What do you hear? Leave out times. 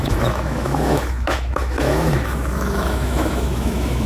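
Skateboard wheels rolling on smooth concrete, with several sharp clacks of the board's tail and wheels hitting the ground as tricks are popped and landed.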